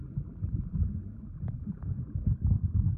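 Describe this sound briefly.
Muffled underwater sound picked up through a submerged camera.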